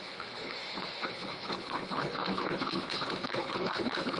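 Sticky neon slime being stirred with gold glitter in a tray: quick wet clicks and crackles, denser and louder in the second half, stopping suddenly at the end.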